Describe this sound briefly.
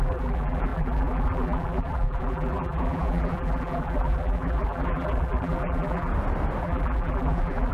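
Steady city street noise with a deep, continuous rumble, typical of motor traffic.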